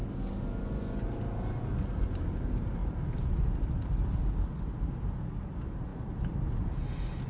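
Inside the cabin of a 2024 Nissan Altima SL AWD on the move at low speed: a steady low rumble of tyre and road noise, with the engine running underneath. The driver puts most of this car's road noise down to its 19-inch tyres rather than to a noisy cabin.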